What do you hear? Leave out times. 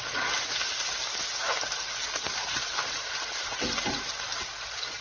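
Sliced onions sizzling in hot oil in a nonstick frying pan, fried for the curry base, while a spatula stirs them, with a few short scrapes along the way.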